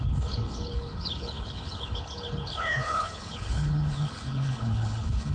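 A domestic cat meows once, briefly, about two and a half seconds in, with birds chirping in the background.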